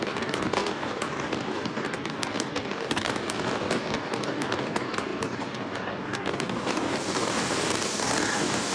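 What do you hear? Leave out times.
Fireworks display.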